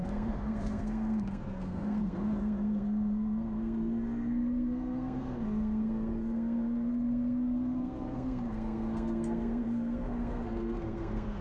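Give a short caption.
Rally car engine heard from inside the cockpit, running hard on a stage. Its note climbs steadily.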